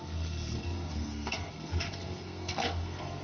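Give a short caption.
Small three-cylinder Kubota diesel of a 1.8-ton mini excavator running steadily, its note swelling and easing as the hydraulics work the boom and bucket.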